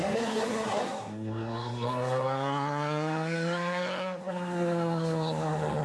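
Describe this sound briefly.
Racing sidecar outfits' high-revving engines passing one after another through a tight bend, the pitch repeatedly dropping off as they brake into the corner and climbing again as they accelerate away.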